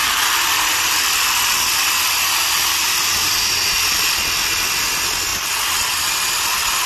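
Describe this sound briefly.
DeWalt jigsaw cutting through perforated sheet-steel cable tray, the blade sawing steadily through the metal.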